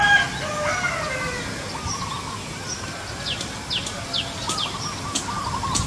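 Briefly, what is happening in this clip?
Domestic chickens clucking on and off.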